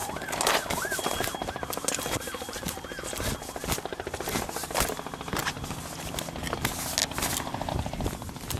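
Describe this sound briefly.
Handling noise from a handheld camera carried loosely: dense, irregular knocks, clicks and rubbing as it swings against clothing.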